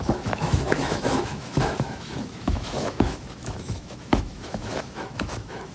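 Irregular soft knocks, taps and rustling as an 8-week-old Great Dane puppy squirms and plays on a fabric couch with a person's hand.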